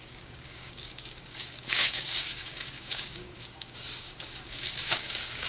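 Rustling and light clattering as a folding mesh food cover is opened and set down over a resin mold, loudest about one and a half seconds in, over a steady low hum.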